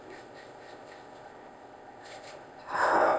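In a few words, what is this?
rubbing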